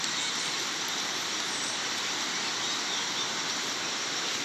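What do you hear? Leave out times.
Steady rush of a river's flowing water, growing gradually louder, with a few faint, short bird chirps now and then.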